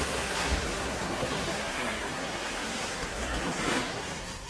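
Steady rush of water along a sailboat's hull under way at about six knots in flat seas, with wind buffeting the microphone.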